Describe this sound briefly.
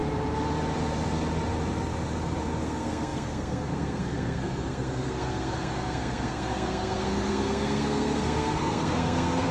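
Motorcycle engine running under way, its pitch rising and falling as the rider works the throttle and gears, over steady wind and road noise.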